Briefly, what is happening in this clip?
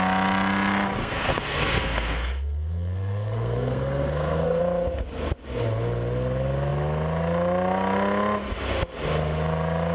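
Exhaust of a B8.5 Audi S4's supercharged 3.0-litre V6 through an APR exhaust, heard at the tailpipe while driving.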